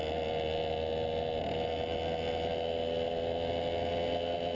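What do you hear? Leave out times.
1971 Tunturi Maxi moped's small two-stroke engine running under way.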